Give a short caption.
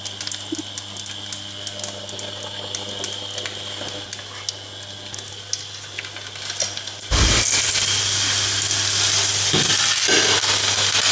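Butter sizzling in a hot nonstick frying pan, with a steady low hum.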